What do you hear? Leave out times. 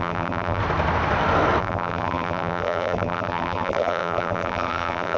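Electric motor and gear drive of a radio-controlled scale crawler truck whining as it works on a muddy bank.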